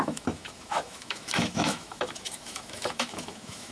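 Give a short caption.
Handling noise on a workbench: an irregular run of clicks, taps and light clatter from hands moving parts and tools.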